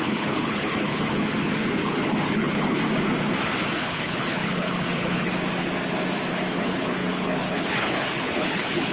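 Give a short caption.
Forage chopper for livestock feed, driven by a 5.5 hp engine, running steadily under load with a constant engine drone. Green corn stalks and grass are being fed in and shredded by its blades.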